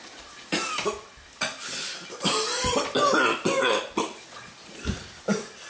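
A person coughing repeatedly in short, irregular fits, with some voiced throat sounds mixed in.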